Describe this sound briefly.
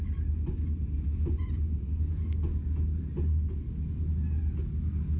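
Class S13A diesel multiple unit pulling out and running past close by: a steady, loud low rumble.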